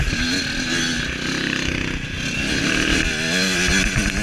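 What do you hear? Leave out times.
Off-road dirt bike engine revving up and down as the rider works the throttle along the trail, with rattle and wind noise on the handlebar camera.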